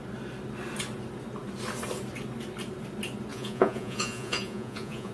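Chopsticks tapping against a bowl and dishes in scattered small clinks, with one sharper clink about three and a half seconds in, over a low steady hum.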